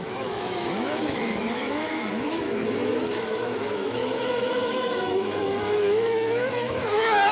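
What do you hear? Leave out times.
Kartcross buggies' motorcycle engines racing on a dirt track, several at once, revving up and down through gear changes.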